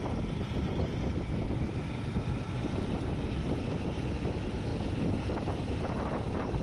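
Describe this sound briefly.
Wind buffeting the microphone over the running engine of a motorbike being ridden along, a steady rush with faint wavering engine tones.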